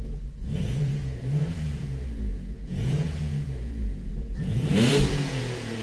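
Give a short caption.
Peugeot 406 Coupé V6 with its catalytic converter removed and a full SuperSprint exhaust, being revved while stationary.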